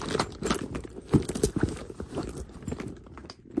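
Hand rummaging in an empty fabric-lined leather handbag and shifting the bag about: a quick run of crinkly rustles and small clicks in the first two seconds, then sparser handling noise.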